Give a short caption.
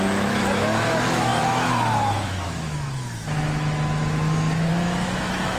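Pickup truck engines, a first-generation Toyota Tacoma's among them, labouring up a sandy off-road climb in low gear, the revs rising and falling with the throttle.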